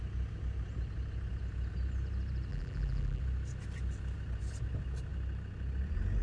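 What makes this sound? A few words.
car engine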